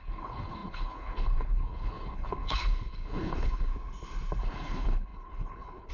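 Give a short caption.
Airsoft field sounds from a player's own gear.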